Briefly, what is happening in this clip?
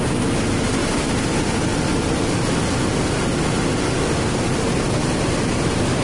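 Steady, unchanging noise of industrial recycling machinery running, an even rushing sound with a faint hum in it.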